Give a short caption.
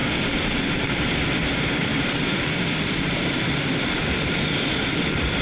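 A go-kart driving, heard from a helmet-mounted camera: a steady engine-and-motion noise at an even level.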